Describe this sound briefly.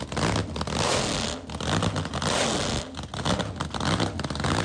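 Nitro-burning 8-71 supercharged, fuel-injected 430 Buick V8 idling loud and choppy in a cackle, the uneven, crackling firing coming straight out of short open exhaust headers.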